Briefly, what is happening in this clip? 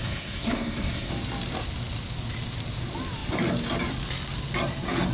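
Burger patties sizzling steadily on a charcoal grill, with a metal spatula clicking and scraping against the grill grate many times as the burgers are moved and flipped.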